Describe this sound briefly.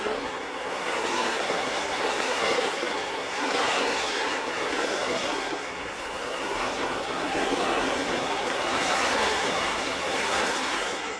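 Freight train of covered sliding-wall wagons passing close at speed: a continuous rolling rumble and rush of wind.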